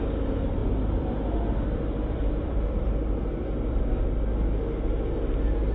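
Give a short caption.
Motorboat underway at speed: a steady rush of engine and water noise over a deep rumble.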